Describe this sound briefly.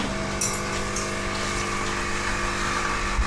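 An electric kitchen appliance running with a steady motor hum.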